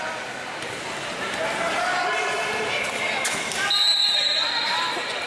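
Indistinct voices of players and spectators in a gym, with a basketball bouncing on the court. A high, steady tone sounds for about two seconds starting about three and a half seconds in.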